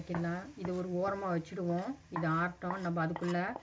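A person's voice talking in short phrases, the loudest sound, over a wooden spatula stirring chopped onion and cumin frying in oil in a frying pan, with a faint sizzle.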